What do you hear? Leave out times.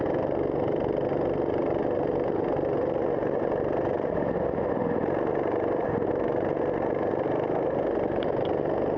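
Racing kart engine heard close from on board, running hard under load.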